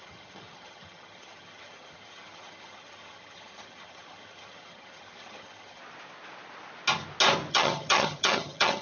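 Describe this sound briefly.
Hammer blows on steel, driving out the roll pin that holds the threaded end on the sawmill carriage's stabilizer control rod. The blows come in quick runs of about seven sharp metal strikes.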